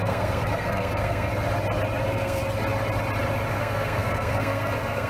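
Heavy piling machinery running steadily: a loud, constant machine drone with a low hum underneath.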